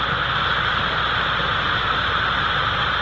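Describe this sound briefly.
Steady, even hiss with no distinct sounds standing out of it.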